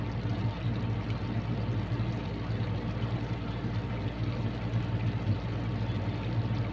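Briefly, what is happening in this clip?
Chicken adobo simmering in an aluminium pot, its sauce bubbling steadily over a steady low hum.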